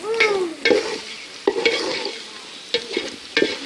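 Wooden spatula scraping and knocking against an aluminium pot while stirring shallots frying in oil, with a light sizzle throughout. There are several sharp knocks and a short downward-gliding squeak near the start.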